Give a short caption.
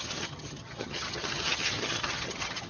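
Crumpled white paper food wrapper crinkling and rustling as it is handled and peeled back from the food.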